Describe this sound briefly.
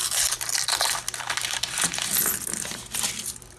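Nickels clinking and clicking against each other as they are slid around and sorted on a mat, with bursts of denser jingling.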